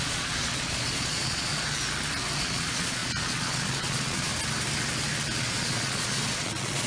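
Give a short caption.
Automatic pipe-welding heads at work: a steady hiss from the welding arcs over a constant low machinery hum, unbroken throughout.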